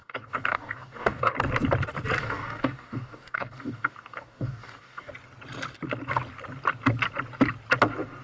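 Choppy sea water slapping and splashing against a plastic sit-on-top kayak, with many irregular knocks and clicks. Near the end the landing net splashes into the water.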